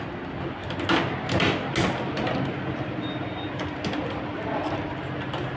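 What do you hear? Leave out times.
Irregular small clicks and taps of hands handling the parts and wiring of a stripped-down HP LaserJet P1102 laser printer during reassembly.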